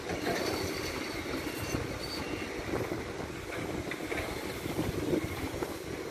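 Sumitomo SH210 hydraulic excavator's diesel engine running steadily as the machine swings its boom and bucket and digs.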